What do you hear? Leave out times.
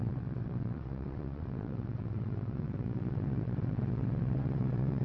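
Honda Shadow VT700C's V-twin engine running on the road.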